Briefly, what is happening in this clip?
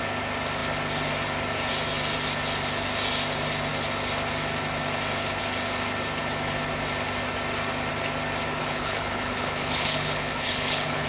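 A soldering iron is working a joint while a replacement transistor is soldered in.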